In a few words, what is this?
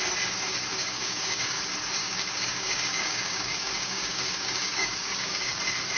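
hand blender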